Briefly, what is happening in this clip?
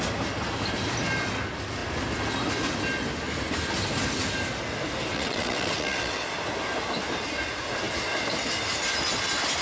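Cars of an intermodal freight train rolling past at speed, the wheels clattering rhythmically over the rails, with a faint steady high tone above the rumble.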